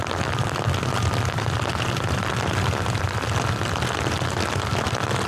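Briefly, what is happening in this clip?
Freight train cars rolling slowly past in rain, with a steady low rumble under rain pattering and many sharp ticks.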